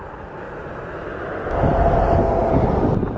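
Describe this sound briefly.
Jet engine noise from a Boeing 757 rolling down the runway.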